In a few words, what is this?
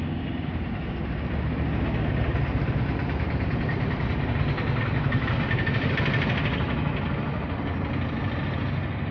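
traffic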